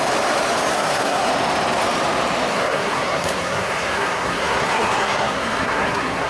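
Motor vehicle noise: a steady rushing without a clear engine note, slowly fading.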